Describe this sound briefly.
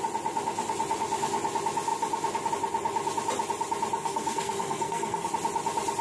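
A machine running steadily: a continuous drone holding two hum pitches, pulsing fast and evenly.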